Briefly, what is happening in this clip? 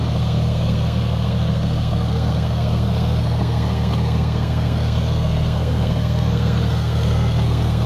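John Deere 5050D tractor's three-cylinder diesel engine running steadily at constant speed while it drives a rotavator through wet mud.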